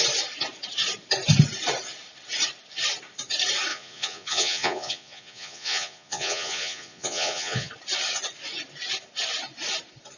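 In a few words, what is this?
spatula stirring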